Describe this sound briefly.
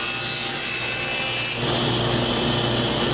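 Table saw running under load as it rips along the edge of a curved plywood lamination fed slowly by hand, a steady cutting noise with wood rubbing.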